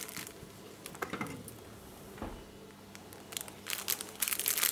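Plastic packaging of a diamond painting kit crinkling as it is handled: a few crackles at first, a quieter stretch, then denser crinkling from about three and a half seconds in, loudest near the end.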